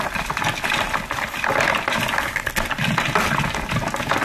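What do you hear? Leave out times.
Dried blocks of green pasted gym chalk being crushed.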